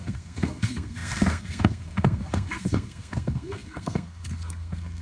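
Horse's hoofbeats: a Hanoverian mare's hooves striking the ground in a run of knocks, about two to three a second, with a short wavering high-pitched sound right at the start.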